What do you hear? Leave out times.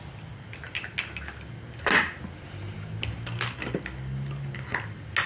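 Uncooked rice poured from a glass jar into a ceramic bowl.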